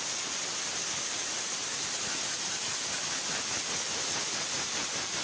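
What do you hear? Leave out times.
Compressed air hissing steadily from an air blow gun, blowing dust off a bowling lane machine's duster liner and cleaning brush.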